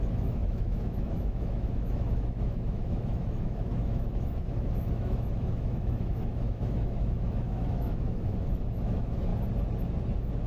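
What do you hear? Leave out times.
Steady low drone of a bus cruising at highway speed, its engine and tyre noise heard from inside the driver's cab.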